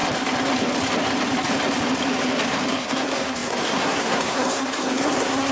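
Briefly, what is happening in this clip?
McCormick-Deering 6-inch corn grinder crunching shelled corn, a dense steady crackle over a steady hum, with a McCormick-Deering M hit-and-miss engine running.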